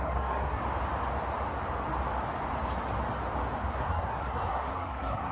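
Steady outdoor background hiss with a low rumble underneath, and a few faint, brief high bird chirps about two and a half seconds in and again near the end.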